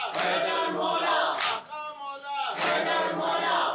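A group of men chanting a noha loudly in unison, led by one voice at the microphone, with a sharp stroke of chest-beating (matam) about every 1.2 seconds, three times.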